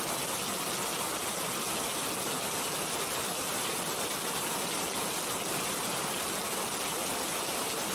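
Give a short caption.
Steady, even rain-like hiss with no breaks or changes.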